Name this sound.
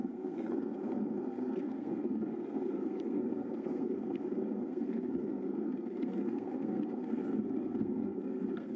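wind noise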